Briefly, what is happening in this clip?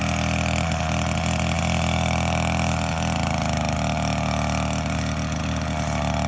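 Petrol brush cutter engine running steadily while cutting grass, its speed wavering up and down as the head meets the grass.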